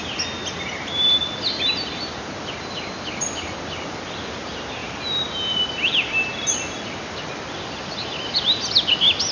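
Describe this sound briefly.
Several small birds chirping and whistling in quick, irregular bursts over a steady hiss of outdoor ambience.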